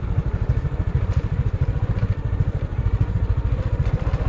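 Small motorcycle engine running steadily at low speed, a fast even low pulsing of its firing strokes.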